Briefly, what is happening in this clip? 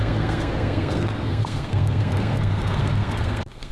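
A car passing on the street close by, its engine and tyre noise steady.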